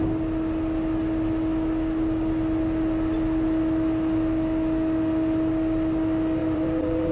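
Diesel-electric BelAZ-75710 mining dump truck running with a steady high whine over a rumble while its dump body lowers.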